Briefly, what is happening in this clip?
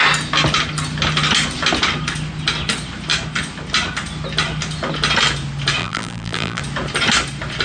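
OTC Stinger foot-pumped hydraulic motorcycle lift being raised empty: repeated metallic clicks and clanks as the pedal strokes and the safety locking bar drops into the lock positions of the track, over a faint low steady hum.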